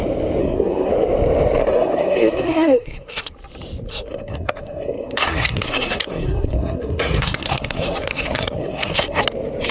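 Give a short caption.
Longboard wheels rolling on asphalt: a steady rumbling hiss.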